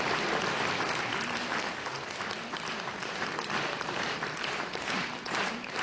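Concert audience applauding. Near the end the clapping falls into a steady beat, clapping in time.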